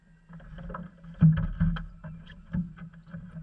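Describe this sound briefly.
Muffled, irregular knocking and slapping aboard a small fishing boat at rest on the water.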